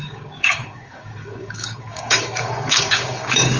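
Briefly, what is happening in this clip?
Metal spoon clinking and scraping against a ceramic plate in many sharp, irregular ticks while picking at food.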